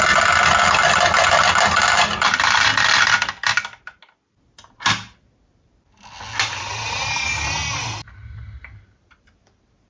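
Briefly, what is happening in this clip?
Many small marbles rolling along a carved wooden marble-run track and clattering against each other and the wood, in several runs of rapid clicking; one run starts with a rising rolling sound and ends in a loud, dense clatter.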